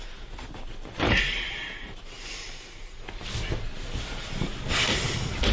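Bedsheets and clothing rustling as a man gets out of bed and pulls on his trousers, with a sharp thump about a second in and another near the end.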